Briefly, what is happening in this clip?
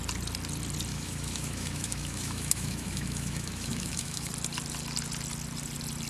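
Well water gushing out of a 2-inch garden hose onto the ground, a steady pour over a low hum.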